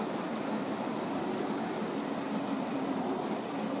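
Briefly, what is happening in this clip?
Intercity passenger train hauled by an EP07 electric locomotive approaching and passing close by on the near track.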